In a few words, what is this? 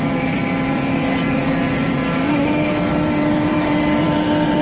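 flute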